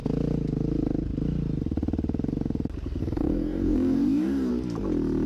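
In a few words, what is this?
motorcycle engine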